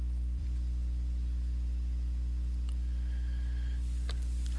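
Steady low electrical hum with its overtones, with a faint click about four seconds in.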